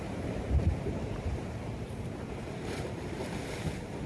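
Steady wash of sea waves with wind buffeting the microphone, and one low thump about a second in.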